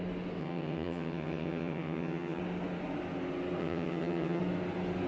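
Steady mechanical drone with a low pitched hum, the hum shifting slightly in pitch about halfway through.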